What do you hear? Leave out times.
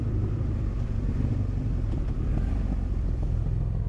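Husqvarna Nuda 900's parallel-twin engine running as the motorcycle rides downhill through tight hairpins, the revs rising and falling again and again with the throttle.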